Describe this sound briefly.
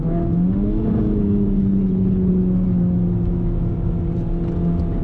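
Renault Clio 197's 2.0-litre four-cylinder engine driven hard on a race track.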